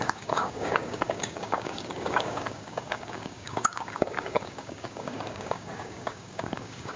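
Close-miked chewing of a mouthful of ice cream bar with a crisp coating: irregular crackly crunches and wet mouth clicks, with a louder burst near the end.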